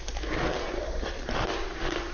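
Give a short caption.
A bite into a block of frozen shaved ice coated in passion fruit pulp.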